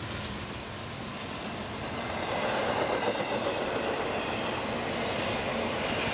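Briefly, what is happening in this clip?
Intermodal freight train passing at speed.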